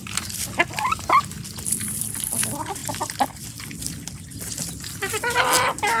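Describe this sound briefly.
Hens clucking in several separate bursts as they feed.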